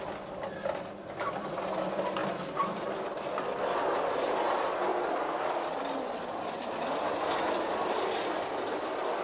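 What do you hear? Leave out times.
3/4-inch-scale electric model trams running on their track: a steady rumble of wheels and gearing on the rails.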